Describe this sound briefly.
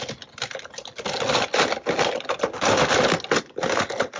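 Plastic markers clattering against each other and against a plastic storage box as hands rummage through it, in a run of quick, irregular clicks and rattles.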